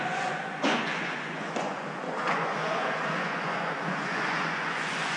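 Ice hockey game ambience in an arena: a steady wash of rink noise with a sharp knock about half a second in and a couple of fainter knocks later.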